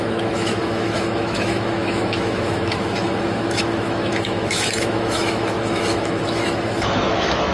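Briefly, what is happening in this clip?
A gorilla biting and chewing crisp green leaves, with scattered sharp crunches and snaps over a steady low hum.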